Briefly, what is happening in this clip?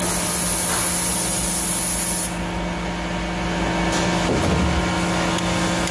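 Large injection molding machine and its part-removal robot running: a steady machine hum with several held tones under a loud hiss.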